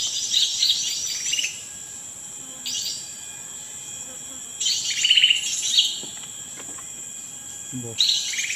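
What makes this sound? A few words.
bird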